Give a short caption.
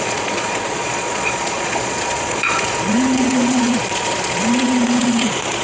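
An egg yolk frying in oil in a frying pan, sizzling steadily, with sharp taps and clicks of a spatula against the pan as the egg is broken up and stirred.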